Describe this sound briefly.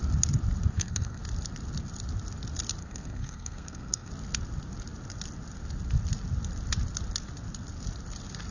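Bonfire of dry branches and brushwood burning, crackling and popping constantly, with a low uneven rumble underneath.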